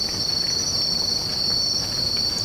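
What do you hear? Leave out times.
A constant high-pitched whine in two close tones, with a few faint taps and ticks.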